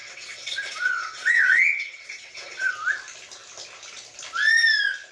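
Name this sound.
parrot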